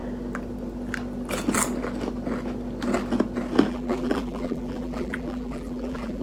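Toffee-coated popcorn being chewed: quiet, irregular crunching, with a louder crunch right at the start.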